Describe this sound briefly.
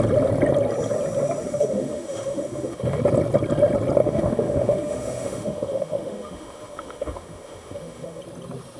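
Scuba diver's regulator breathing underwater.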